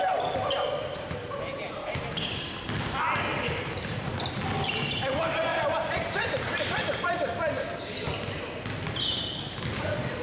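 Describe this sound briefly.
Basketball game in a large gym: a ball bouncing on the hardwood court amid sharp knocks and players' shouted calls, echoing in the hall.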